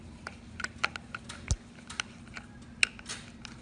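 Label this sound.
screwdriver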